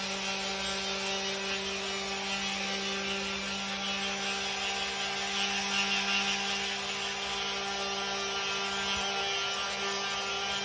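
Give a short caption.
Corded orbital sander with 220-grit paper running steadily against chalk-painted wood to distress the paint, a constant humming drone.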